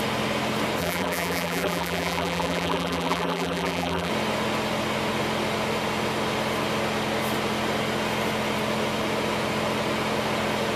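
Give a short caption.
Steady mechanical hum with a low drone and hiss, like a small fan or motor running, with a few brief clicks and taps.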